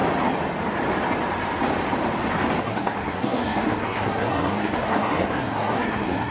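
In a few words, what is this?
passenger train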